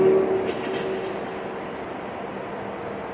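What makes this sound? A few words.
air conditioner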